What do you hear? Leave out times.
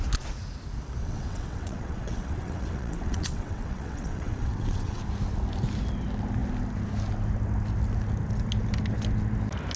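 A few sharp clicks from a spinning reel being handled during a cast.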